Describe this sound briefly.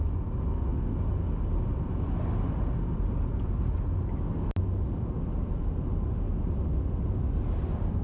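Steady road and engine noise inside a moving car's cabin at highway speed, with a heavy low rumble.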